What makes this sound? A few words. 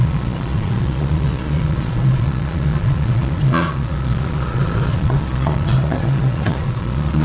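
dishes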